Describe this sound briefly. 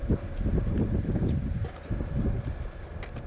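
Wind buffeting the microphone.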